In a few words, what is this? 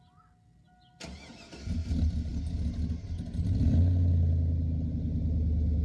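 truck exhaust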